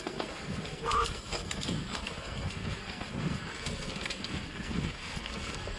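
Giant Trance full-suspension mountain bike rolling down a dirt forest trail: tyres rumbling over the ground, wind on the microphone, and the bike clicking and rattling over bumps. A brief pitched sound about half a second in.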